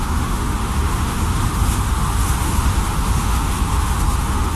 Moorlinse, Buch, Berlin, Deutschland - wind in reed, distant birds
The Moorlinse Buch is a natural water body in the Berlin district Buch in the district Pankow in the lowland of the Panke. It was formed in the 1990s by filling a depression with groundwater and stratified water.
According to old property maps from the 18th and 19th centuries, the area was originally a wet meadow. This was dried up by the establishment of the Berlin sewage fields at the end of the 19th century and because of the intensive agriculture in the surroundings since the 1950s.
As a breeding ground for almost all local waterfowl species, it became a popular observation site for ornithologists. Various amphibians have also settled here. As a habitat for endangered animal species, the Moorlinse has a similar significance as the nearby landscape conservation area of the Karow ponds, Bogensee and Karpfenteiche in Buch.
(Sony PCM D50, DPA4060)
Berlin, Germany, 30 March, 15:05